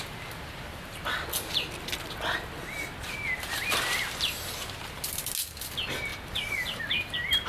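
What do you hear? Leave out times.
Forest birds chirping in short repeated phrases, with sharp cracks and rustling now and then as dry twigs are snapped and handled on a small campfire.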